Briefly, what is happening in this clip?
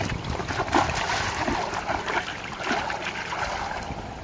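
Shallow muddy water splashing and squelching irregularly as hands grope through it and bare feet and legs wade in the mud.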